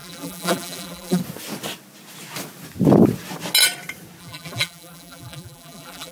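Scattered knocks and clatter of objects being handled, with a loud thump about two and a half seconds in and a sharp clink with a brief ring just after it.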